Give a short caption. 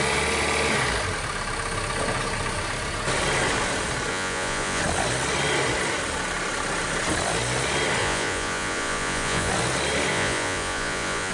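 2006 Honda Civic's 1.8-litre R18A1 four-cylinder engine running in drive against the brakes, revved and eased off several times. This is a brake torque test that loads the engine to expose a broken side engine mount.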